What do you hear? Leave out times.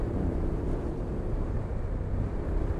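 Suzuki Gladius 400's V-twin engine running at a steady pace on the move, mixed with wind rushing over the microphone.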